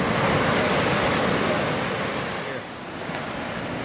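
Ocean surf: waves breaking and washing up a sandy beach, a steady rush that eases off a little about three seconds in.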